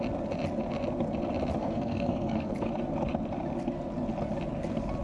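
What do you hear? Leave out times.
Skateboard wheels rolling over a concrete footpath.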